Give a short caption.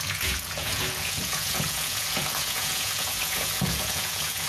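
Semi-dried squid strips sizzling in hot oil in a wok, with metal tongs knocking against the pan as the pieces are turned.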